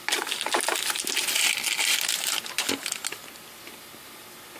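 Small clear plastic bag of MOSFETs crinkling and rustling as it is handled, a dense run of small crackles lasting about three seconds.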